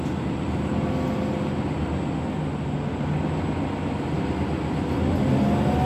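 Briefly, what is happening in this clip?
2007 New Flyer D60LFR articulated diesel bus, heard from inside, its Cummins ISM engine and Allison transmission running at low speed.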